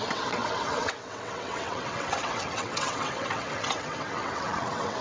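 Tempoyak durian paste frying in a wok over a gas burner: a steady sizzling hiss with a few small crackles and clicks.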